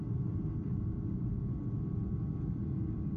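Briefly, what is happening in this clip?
Inside the cabin of a Boeing 737 airliner during its take-off roll: the jet engines run at take-off power with a steady low roar and a couple of steady whining tones, over the rumble of the wheels on the runway.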